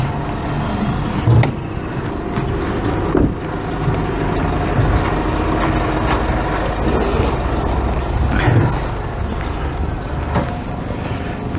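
A rooster crowing near the end, over small birds chirping in short high notes. Two sharp knocks sound about one and a half and three and a half seconds in.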